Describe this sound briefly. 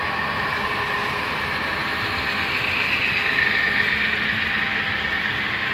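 Model freight train rolling past on the layout track.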